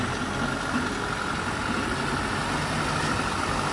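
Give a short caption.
Diesel engines of a Komatsu mini excavator and a dump truck running steadily.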